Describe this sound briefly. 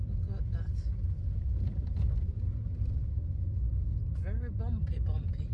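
Inside a car driving slowly along a narrow country lane: a steady low rumble of engine and tyres, with quiet talking a few times.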